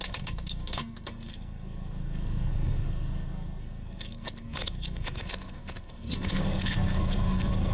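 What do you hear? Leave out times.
A car tyre rolling slowly over small plastic toys, with many sharp cracks, snaps and crunches of breaking plastic and gravel over the low rumble of the car running, in several separate takes.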